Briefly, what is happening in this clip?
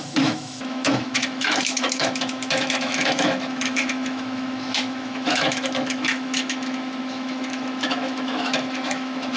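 Hammer striking the sheet-steel seam of a Ford Mustang's inner fender apron, shaping the clamped flange for welding.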